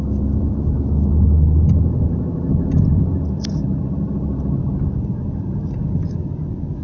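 Range Rover Evoque's differential droning inside the cabin while driving, a steady low hum over the road noise that swells about a second in; the noise comes from wear inside the differential. A short click about three seconds in.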